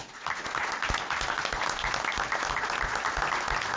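Applause from a small group of people clapping their hands, starting suddenly and going on as many quick, irregular claps.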